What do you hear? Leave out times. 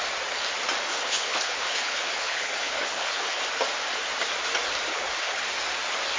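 Steady rain falling on a puddle and wet fallen maple leaves: a constant hiss dotted with many separate drop ticks and splats.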